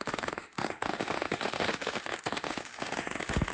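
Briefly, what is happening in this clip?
Ground fountain firework crackling.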